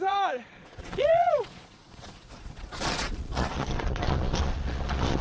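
Short whooping yells, then skis rushing through deep powder snow. Wind and snow spray buffet the action-camera microphone, and the rushing grows steadily louder from about one and a half seconds in, with a sharp burst of noise near the middle.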